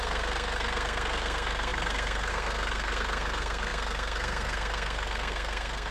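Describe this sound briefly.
Wood-Mizer LT40 sawmill engine idling steadily.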